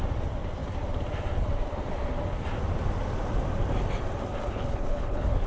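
Bajaj Dominar 400 motorcycle's single-cylinder engine running steadily, a continuous low rumble, as the bike rides down a rough, rocky track.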